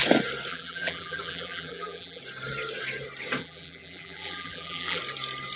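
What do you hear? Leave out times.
JCB backhoe loader's bucket digging into soil, brush and roots, with sharp cracks and knocks.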